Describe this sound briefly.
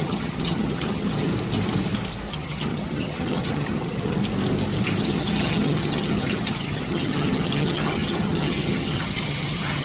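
Water running from a tap into a sink, steady throughout, with a few small knocks and clinks over it.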